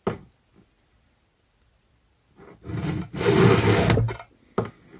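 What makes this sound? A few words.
chainsaw file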